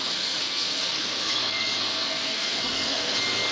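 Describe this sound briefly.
Linax K-30ENV concrete floor grinder grinding a concrete floor, with its hose-connected dust collector running: a loud, steady machine noise with a constant high whine.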